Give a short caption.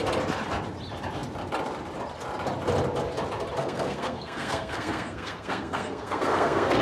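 Tasrail container freight wagons rolling slowly past, their wheels and couplings clanking with occasional squeals as the train brakes to a stop.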